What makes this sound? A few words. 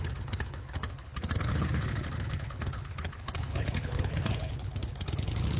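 motorcycle engine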